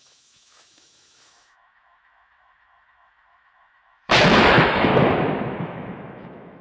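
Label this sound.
shotgun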